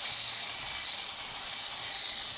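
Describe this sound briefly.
Electric angle grinder being worked on a cow's hoof during hoof trimming.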